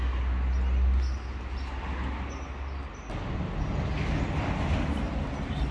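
Kittens crunching dry kibble close up, an irregular crackle of chewing that thickens from about three seconds in. A low steady rumble fills the first second and a half, then stops.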